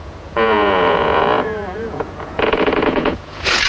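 Heavy studded wooden castle door creaking open on its iron hinges: one long creak that slowly drops in pitch, then a shorter, rapidly stuttering creak.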